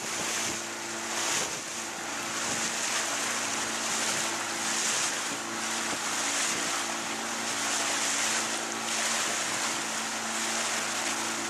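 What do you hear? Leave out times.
A small boat's motor running steadily, with water rushing past the hull.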